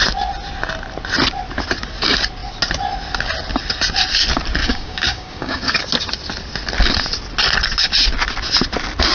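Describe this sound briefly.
Yu-Gi-Oh! trading cards being flipped through and slid against one another by hand: a run of quick slides and light taps.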